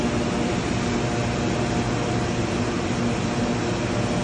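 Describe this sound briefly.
Steady low drone of ship machinery with a constant hum, over the rush of propeller-churned water between two ships' hulls.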